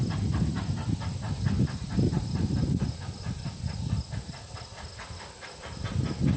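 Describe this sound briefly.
A two-foot narrow-gauge steam locomotive working in the distance: a steady, fast beat of exhaust chuffs with steam hiss, over uneven swelling low rumbles.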